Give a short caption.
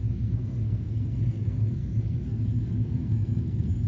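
Passenger aircraft in flight heard from inside the cabin: a steady, even low rumble of engine and airflow noise.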